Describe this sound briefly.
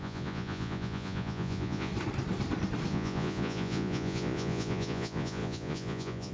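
Steam-hauled train passing at speed, with a fast, even clatter over heavy rumble.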